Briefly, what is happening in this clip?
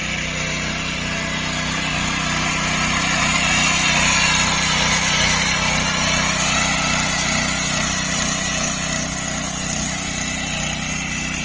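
Small engine of a motorcycle-fronted power weeder running steadily while the tiller works the soil.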